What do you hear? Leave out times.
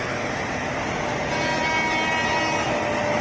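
Steady running noise of a railway coach passing through an automatic coach washing plant with rotating brushes.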